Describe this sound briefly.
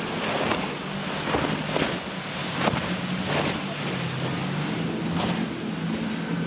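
Motorboat engine running steadily through rough inlet water, with wind buffeting the microphone and several sharp splashes as the hull hits waves.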